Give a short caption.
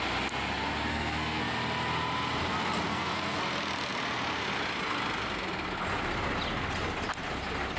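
Peterbilt 520 McNeilus rear-loader garbage truck running, its engine and packer hydraulics working steadily.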